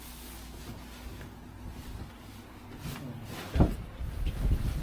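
A steady low hum, then from about three and a half seconds in a run of irregular dull thumps.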